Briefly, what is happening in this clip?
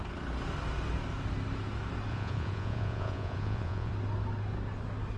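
City street traffic noise.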